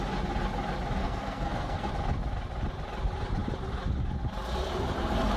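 Leyland Olympian double-decker bus's Gardner six-cylinder diesel engine idling with a steady low rumble; near the end it gets louder as the revs begin to climb.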